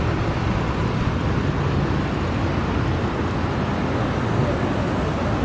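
Cars driving past on a city street close by, a steady hum of tyres and engines.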